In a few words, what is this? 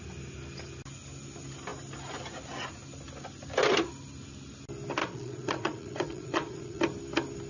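air conditioner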